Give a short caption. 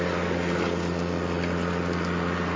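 Ryobi 40-volt 21-inch self-propelled battery lawn mower running while cutting grass: a steady hum from its motor and spinning blade.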